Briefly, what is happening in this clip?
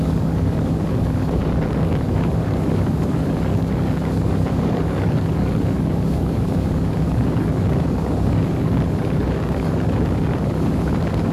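Boat engine running steadily at speed, one unchanging pitched hum, with wind buffeting the microphone.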